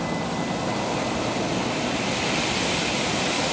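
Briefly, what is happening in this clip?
Steady rushing noise, like wind.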